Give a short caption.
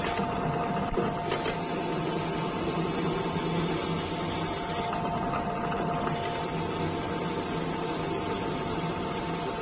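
PM-200 milling machine's 3 HP motor and spindle running with a steady whine while a twist drill cuts into a steel bar under hand feed. A few sharp clicks sound now and then.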